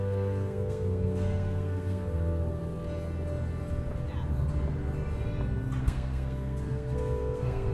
people celebrating mass on sunday. strange choir singing softly...
Tallinn, Estonia, 17 April 2011, ~14:00